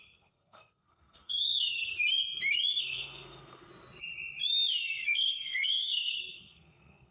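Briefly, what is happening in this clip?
Oriental magpie-robin singing: three phrases of loud, clear whistled notes, each note sliding down and back up, separated by short pauses.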